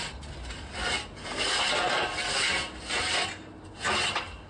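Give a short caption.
Long steel shoring props being handled.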